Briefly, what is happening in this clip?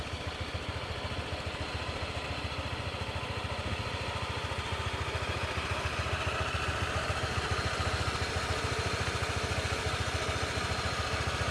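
Honda PCX 125 scooter's single-cylinder four-stroke engine idling steadily.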